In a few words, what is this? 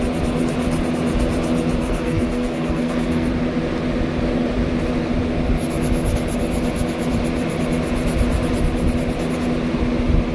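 pencil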